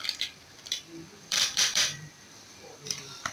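Light clicks and clinks of kitchenware as dried cloves are tipped into a pot of boiling zobo, with a quick cluster of sharper clicks a little before halfway.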